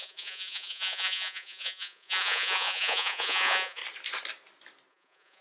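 Plastic trading-card pack wrapper crinkling as it is handled and crumpled, loudest in the middle and dying away about five seconds in.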